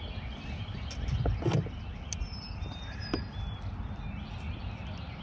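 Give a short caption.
Outdoor lakeside ambience: a steady low rumble with short, high bird chirps repeating throughout.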